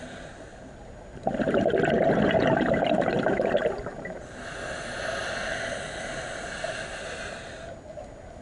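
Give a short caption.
Scuba diver breathing through a regulator underwater: a thin hiss on each inhale.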